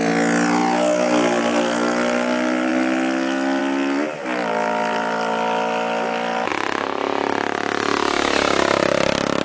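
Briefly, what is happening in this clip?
Racing motorcycle engines revving hard as bikes run at speed, their pitch climbing and dropping through gear changes. The sound switches suddenly from one engine to another a few times.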